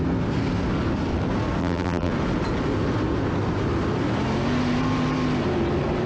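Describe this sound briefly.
Dirt late model race car's V8 engine heard from inside the cockpit at racing speed, its pitch rising and falling over and over as the throttle is opened and closed around the dirt oval.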